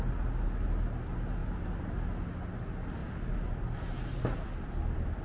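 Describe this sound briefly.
City street traffic: a steady low rumble of vehicle engines and tyres.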